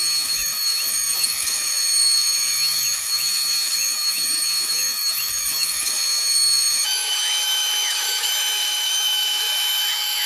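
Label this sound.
CNC router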